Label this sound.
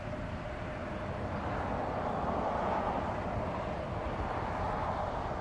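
jet airliner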